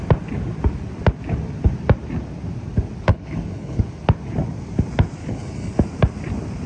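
Aerial fireworks shells bursting in quick succession: a run of sharp bangs, about two a second and unevenly spaced, over a steady low rumble.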